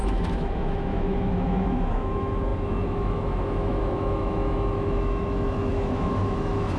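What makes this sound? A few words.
engine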